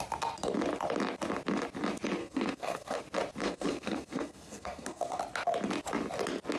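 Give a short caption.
Close-miked chewing and mouth sounds.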